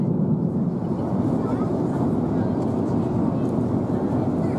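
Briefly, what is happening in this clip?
Steady cabin roar of an Airbus A330-300 airliner in flight, the engine and airflow noise heard from inside the passenger cabin.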